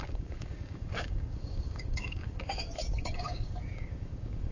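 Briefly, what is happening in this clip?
A spoon and small cups clinking in a handful of light, scattered taps as salt is stirred into beaten egg.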